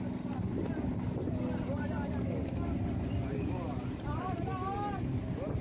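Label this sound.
boat engine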